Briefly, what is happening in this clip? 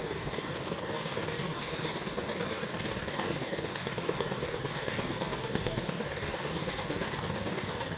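Kaman K-MAX helicopter in flight: the intermeshing twin rotors beat rapidly and steadily over the run of its turbine engine.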